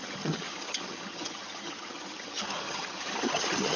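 Hooked coho salmon splashing and thrashing at the surface beside an inflatable raft, the splashing building from a little past halfway. Two sharp knocks come in the first second.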